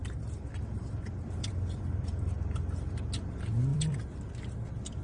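Steady low hum of a car cabin, with scattered crisp crunches of chewing fried snack sticks close to the microphone. A short hummed voice sound comes about four seconds in.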